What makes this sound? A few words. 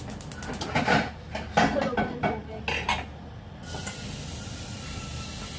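pot and lid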